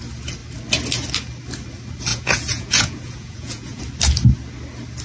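Scissors snipping through four layers of folded crepe paper, cutting a rounded leaf base: a series of faint, short snips, the loudest a pair about four seconds in.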